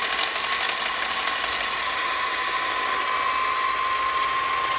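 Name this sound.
hand mixer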